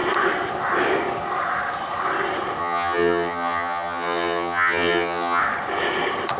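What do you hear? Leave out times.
Steady high-pitched drone of jungle insects.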